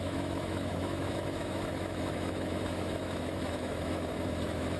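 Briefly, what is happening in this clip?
Junior sprint car engine running hard on a dirt oval, recorded onboard. Its pitch sags and climbs gently as the car goes through the corners, over a steady rush of noise.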